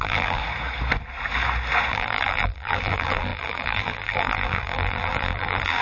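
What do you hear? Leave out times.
Wind buffeting a microphone mounted on a surf kayak's deck, over the rush of breaking surf and spray, with the splashes of paddle strokes in the water.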